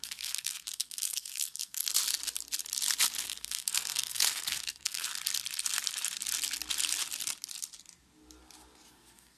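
Clear plastic sticker bag and the stack of vinyl sticker flakes inside it crinkling and rustling as hands squeeze and handle them, in quick irregular crackles, until the handling stops near the end.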